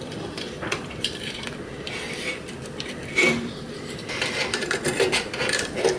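Small clicks and rustles of wiring plugs and a replacement espresso-machine control board with aluminium heat sinks being handled while its cables are connected, with one sharper, ringing click about three and a half seconds in.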